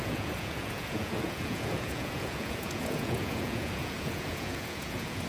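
Muddy flash-flood water rushing down a rocky cliff face: a steady, loud rushing noise with a heavy low rumble underneath.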